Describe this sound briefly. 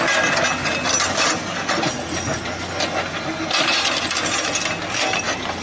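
Case backhoe loader's diesel engine running steadily while its backhoe bucket scrapes and knocks against a boulder and stony soil, with irregular clattering throughout.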